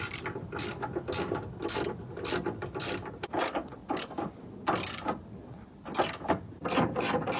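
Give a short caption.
Hand socket ratchet clicking as suspension bolts at the lower control arm and traction bar are tightened.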